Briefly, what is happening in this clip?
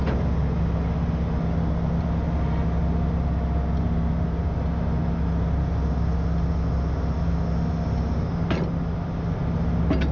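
Hitachi Zaxis 280 excavator's diesel engine running steadily while the arm works a hanging rotating grab. Several sharp metal clanks come through.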